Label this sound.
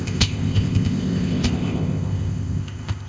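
vehicle engine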